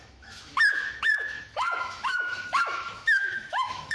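Small dog yipping: a run of short, high-pitched barks, each jumping sharply up in pitch, about two a second, starting about a second in.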